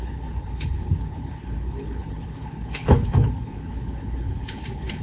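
Kitchen worktop handling sounds: light clinks and taps of a knife and utensils on a cutting board while a block of cheese is cut up, with one louder knock about three seconds in. A faint steady hum runs underneath.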